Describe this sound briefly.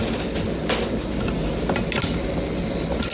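Sharp metallic clicks and taps of a wrench on the float-bowl bolts of a Holley 4412 two-barrel carburetor as the bolts are loosened and turned out.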